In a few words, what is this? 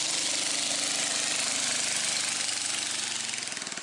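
boat engine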